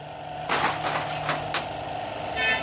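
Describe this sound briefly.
Hand tools clinking and knocking on the metal of a car engine being dismantled, with a few sharp knocks scattered through, over a steady background hum.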